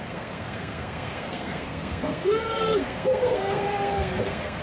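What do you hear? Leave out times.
Steady applause from a large arena crowd, an even rain-like patter.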